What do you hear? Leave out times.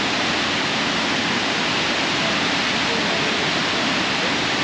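Niagara Falls: the steady, loud rush of a huge volume of falling water, unbroken throughout.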